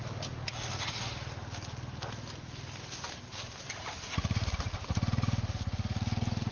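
A small engine running steadily with a fast, even pulse, getting louder about four seconds in, with crackling of dry leaves underfoot.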